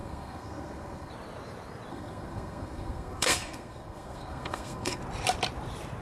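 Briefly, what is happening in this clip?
Sharp cracks of a .177 Mercury Chili Edge air rifle being fired at targets.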